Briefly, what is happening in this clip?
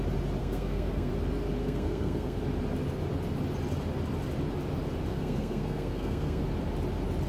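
Scania Citywide 12 LF city bus heard from inside the passenger cabin while driving: steady engine and road rumble.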